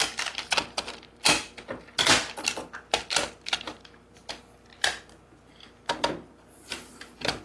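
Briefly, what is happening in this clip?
Plastic magnetic building tiles clicking and clacking, irregular and often in quick clusters, as they snap together and are set down on a wooden table.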